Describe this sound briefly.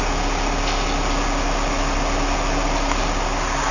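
Solaris Urbino 8.6 midibus's diesel engine running. For most of the clip it holds a steady drone with a fixed hum.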